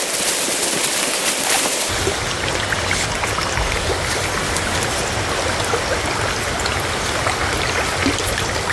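Steady rushing of flowing stream water, with a few faint ticks.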